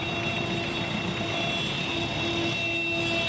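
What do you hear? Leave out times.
Busy street traffic, with a jeepney, cars and motorcycles passing close by: a steady engine and road rumble, with thin, high whining tones held over it.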